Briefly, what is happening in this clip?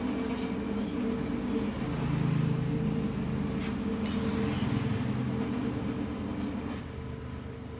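A steady machine hum.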